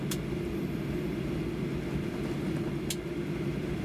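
Steady low rumble of a Boeing 737-800's cabin as the airliner taxis after landing, its CFM56 engines at idle. Two short sharp clicks come through, one just after the start and one near the end.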